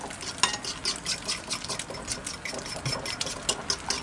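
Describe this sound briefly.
Egg-soaked bread slices frying in hot oil in a pan.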